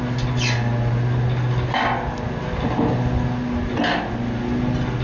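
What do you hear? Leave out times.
Metal parts of a refrigerator evaporator being fitted together by hand: a short squeak.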